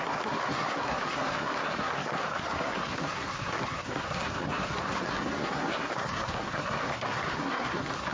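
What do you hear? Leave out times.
A motorcycle heard from on board while riding: the engine runs under an even, steady rush of wind and road noise. Nothing changes throughout.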